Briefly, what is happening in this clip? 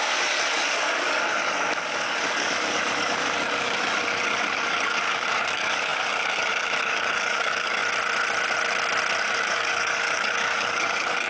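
1991 Suzuki DT9.9 two-stroke 9.9 hp outboard motor idling steadily, in good running order.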